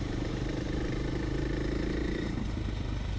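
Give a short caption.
Off-road motorcycle engine running while riding.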